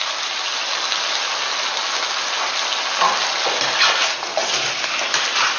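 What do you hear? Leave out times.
Tuna chunks, tomatoes and onion sizzling steadily in a non-stick frying pan.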